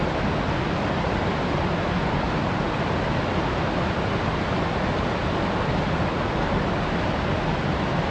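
Mountain stream rushing over rocks in small cascades: a steady, unbroken wash of water.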